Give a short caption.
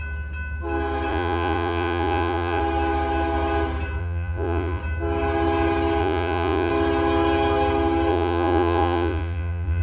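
Diesel freight locomotive's multi-chime air horn sounding a series of long blasts broken by a few short ones, over the steady low rumble of the train.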